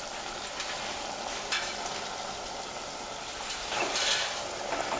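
Pork pieces in masala sizzling steadily in a metal pressure-cooker pot, with a spatula scraping and stirring through them about three and a half seconds in.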